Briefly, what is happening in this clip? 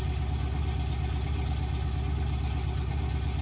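1963 Chevy II Nova SS's 355 small-block V8 with aluminum heads and long-tube headers, breathing through dual Black Widow Neighbor Hater mufflers that dump just ahead of the rear axle.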